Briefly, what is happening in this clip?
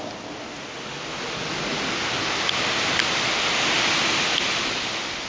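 Strong wind gusting through birch and pine trees: a loud rushing rustle of leaves and branches.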